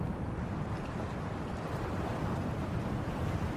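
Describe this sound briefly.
Sea waves breaking and washing over a rocky shore.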